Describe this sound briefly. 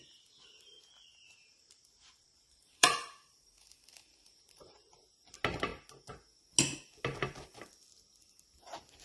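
Metal spatula and hands working a filled flatbread on a flat iron griddle (tava): scattered knocks and taps.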